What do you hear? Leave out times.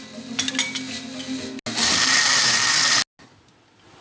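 Sharp clinks and knocks of a spoon against a plastic blender jar as ingredients go in.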